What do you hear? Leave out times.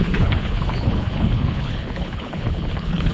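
Wind buffeting the microphone over the rumble of mountain-bike tyres rolling on a dry dirt trail, with scattered knocks and rattles from bumps.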